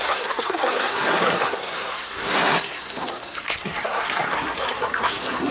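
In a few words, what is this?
water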